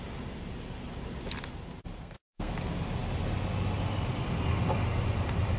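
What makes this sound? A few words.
truck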